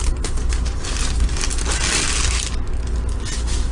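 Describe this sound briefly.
The crimped foil wrapper of a Topps Big League baseball card pack being torn open and crinkling.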